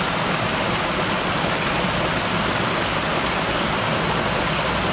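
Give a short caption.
Water from a small garden cascade splashing over rock ledges into a shallow stream: a steady, even rush.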